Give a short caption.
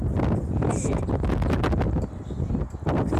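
Wind buffeting the microphone.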